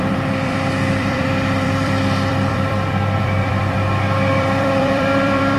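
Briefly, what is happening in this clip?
John Deere 8800i self-propelled forage harvester chopping whole-crop rye, its engine and chopper running steadily alongside a tractor pulling a trailer.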